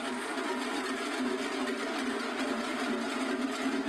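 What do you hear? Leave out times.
Many large cencerros (cowbells) strapped to the backs of a marching troupe of bell-wearers clang together with every step. They make one dense, steady, loud din.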